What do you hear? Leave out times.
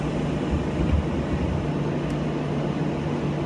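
Meitetsu 6000 series electric train heard from the driver's cab.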